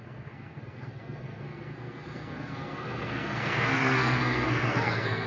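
Small motorcycles and scooters passing close by, their engines growing louder to a peak about four seconds in, then easing slightly.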